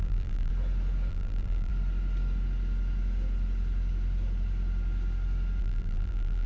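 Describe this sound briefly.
Engine of a log-laden truck running steadily under load as it climbs a steep dirt slope, a low even drone.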